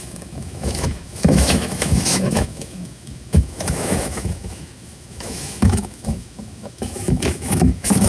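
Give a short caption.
Hands opening and handling a large cardboard shipping box: irregular knocks, scrapes and rustles on the cardboard.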